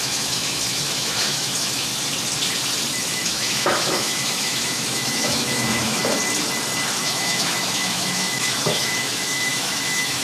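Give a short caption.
Kitchen sink tap running steadily.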